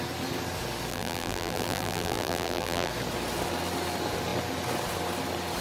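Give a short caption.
Motorcycle engine running as the bike rides along a rough road, heard from the handlebars together with a steady rush of wind and road noise.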